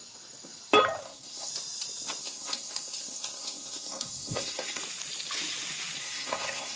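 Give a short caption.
Food frying in oil in a frying pan, with a steady sizzle and occasional sharp knocks of utensils against the pan.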